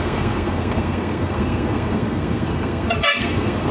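Leyland 12-wheel truck engine running steadily, heard from inside the cab, with a short horn toot a little after three seconds in.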